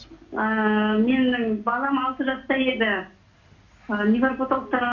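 Speech: a voice talking in short phrases, with a brief pause about three seconds in.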